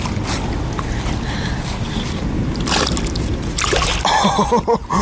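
Largemouth bass thrashing and splashing at the surface beside an inflatable kayak as it is grabbed by the lip and lifted out, with a few short sharp splashes over a steady low rumble.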